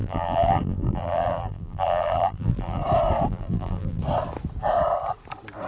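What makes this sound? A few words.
animal call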